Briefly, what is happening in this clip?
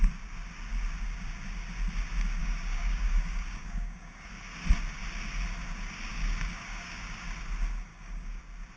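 Mountain bike running fast down a dirt and rock trail: tyres rolling and wind rushing over the helmet- or chest-mounted action-camera microphone.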